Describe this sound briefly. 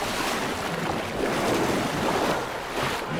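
Heavy splashing and churning of water as bull African elephants shove and grapple in a waterhole.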